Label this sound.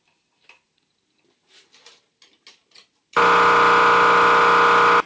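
air compressor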